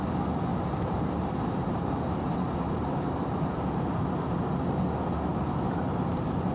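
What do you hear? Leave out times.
Steady road noise of a car driving at highway speed, heard from inside the cabin: an even rumble of tyres and engine.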